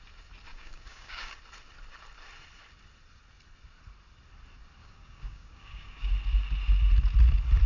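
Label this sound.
wind noise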